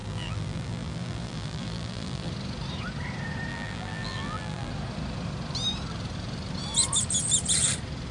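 High-pitched animal calls: a few faint squeaks in the first half, then two bursts of rapid chirping, about five or six a second, over a low steady hum.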